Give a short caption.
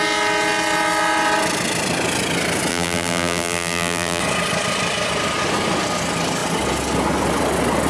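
Toy CC 206 locomotive train set playing recorded train sounds as it runs.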